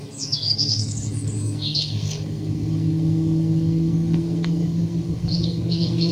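Wild birds chirping and singing in short high phrases, three times, over a steady low hum. A brief rustle comes at the very end.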